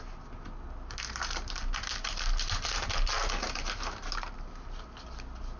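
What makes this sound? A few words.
foil wrapper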